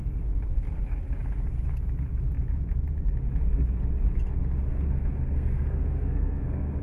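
1981 Rolls-Royce Camargue driving at a steady pace, heard from inside the cabin: an even, low rumble from its 6.75-litre V8 and the road.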